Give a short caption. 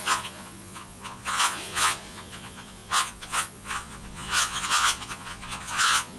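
A 3x3 Rubik's cube being twisted by hand: irregular plastic clicks and clacks as its layers turn.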